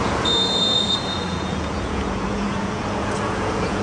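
A referee's whistle blown once, a steady high blast of just over a second near the start, over steady stadium background noise.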